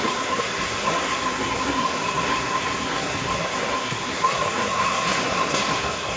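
Luggage trolley rolling over a hard tiled floor: a steady rattling rumble with a thin, steady whine, and two short clicks about five seconds in.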